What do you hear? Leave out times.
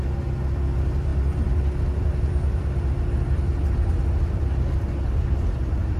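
KSRTC Sarige diesel bus under way, its engine and road noise a steady low rumble.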